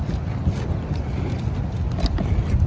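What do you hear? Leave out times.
Tin snips cutting an asphalt shingle: a string of short, irregular snipping clicks over a low rumble.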